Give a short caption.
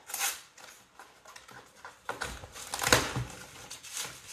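A small cardboard shipping box handled and opened by hand: irregular knocks, taps and scrapes of cardboard, with rustling as the flaps open onto bubble-wrap packing.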